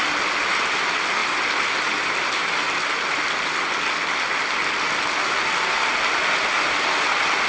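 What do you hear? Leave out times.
Theatre audience applauding steadily, sustained clapping at the close of a ballet number.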